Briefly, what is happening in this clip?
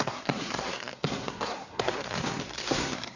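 Consumer fireworks going off in a rapid, nearly continuous string of bangs and crackles.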